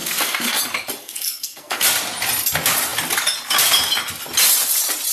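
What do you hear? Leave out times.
Glass bottles smashing and clinking in a string of crashes.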